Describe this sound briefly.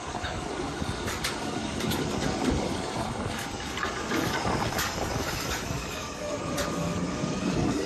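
A stripped, engineless SUV being pulled up steel loading ramps onto a flatbed trailer's diamond-plate deck.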